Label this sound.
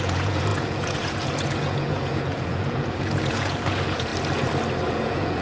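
jet boat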